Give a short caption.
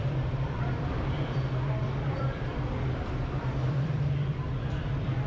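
Indistinct crowd chatter over a steady low hum while the ride car waits in the station.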